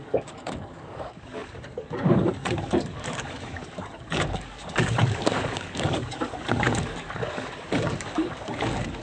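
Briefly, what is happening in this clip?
Water sloshing against a small fishing boat, with irregular knocks and clatter on the hull.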